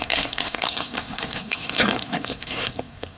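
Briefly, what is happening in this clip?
Foil wrapper of a Pokémon Fusion Strike booster pack being crinkled and torn open by hand: irregular crackling.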